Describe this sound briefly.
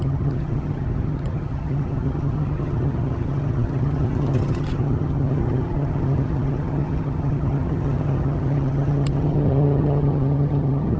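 Mazda MX-5 RF's four-cylinder engine through a Cobalt aftermarket exhaust, running at steady revs while driving, over road noise.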